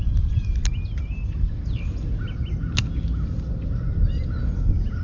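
Birds chirping and calling over a low rumble, with a short note repeated many times from about halfway through. Two sharp clicks, about a second in and again about three seconds in.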